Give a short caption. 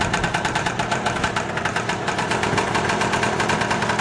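Lambretta GP scooter's two-stroke single-cylinder engine running with a fast, even pulse.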